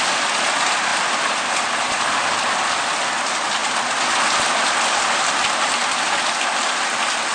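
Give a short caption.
Heavy rain falling steadily: an even hiss of rain on the street and awning, with water streaming off the awning's edge and fine ticks of individual drops.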